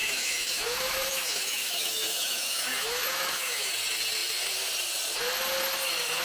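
Angle grinder cutting into a steel exhaust pipe, a steady grinding whine whose pitch swells and sags about every two seconds.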